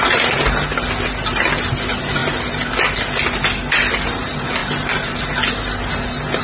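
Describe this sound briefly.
A utensil stirring pancake batter in a metal bowl.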